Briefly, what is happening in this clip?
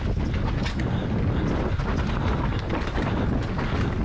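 Mountain bike riding fast down a rough, rocky trail. Wind buffets the microphone over a constant clatter of sharp knocks from the tyres and bike on rock.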